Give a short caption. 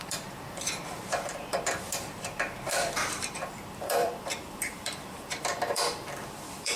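Irregular sharp metallic clicks and ticks of a small screwdriver working against a steel snap-ring installation tool and the snap ring on a gearbox input shaft, as the ring is pried and eased toward its groove. The clicks come at uneven intervals.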